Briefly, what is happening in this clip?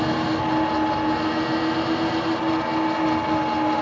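Sur-Ron electric motorbike's motor whine rising in pitch as it speeds up, holding steady.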